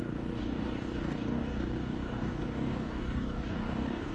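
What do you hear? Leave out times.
KTM dirt bike engine running under way, its note rising and falling with the throttle.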